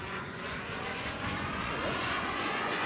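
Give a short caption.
Radio-controlled scale model jet's turbine whining and rushing as it makes repeated passes. The sound swells and fades with each pass.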